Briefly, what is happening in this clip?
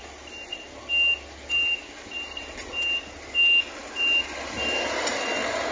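DSG shunting locomotive moving wagons.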